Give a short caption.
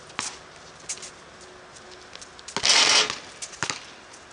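Scattered sharp knocks and thuds of a basketball game.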